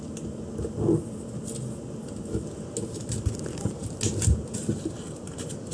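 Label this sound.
cat scratching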